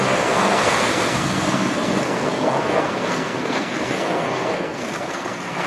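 Sea-Doo RXT 255 RS personal watercraft, with its supercharged three-cylinder four-stroke engine, running at speed through hard turns and slowly fading as it moves away, under a rush of spray and wind buffeting the microphone.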